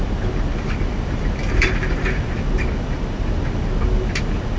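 A few scattered light clicks and taps of fishing rods and tackle being handled on a boat deck, the sharpest about two seconds in, over a faint low rumble.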